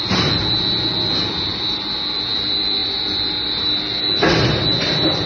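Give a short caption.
Hydraulic blow molding machine running with a steady high-pitched whine over a machinery hum, slowly growing louder.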